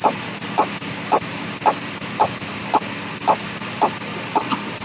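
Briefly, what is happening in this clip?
Ticking of a c1890 pocket chronometer movement running with a detent escapement.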